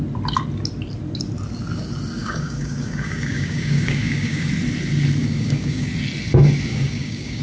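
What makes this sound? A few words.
pouring liquid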